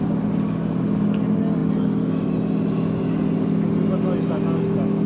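A steady mechanical hum with several held low tones, running evenly throughout, under faint background voices.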